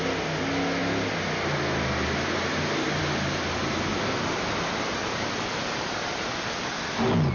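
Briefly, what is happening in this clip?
A modified pulling tractor's supercharged engines at full throttle as it drags a weight-transfer sled: a loud, steady roar.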